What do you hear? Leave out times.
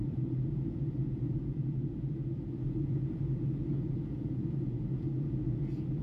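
Steady low drone of engine and airflow noise heard inside the cabin of a Boeing 757-300 airliner in flight.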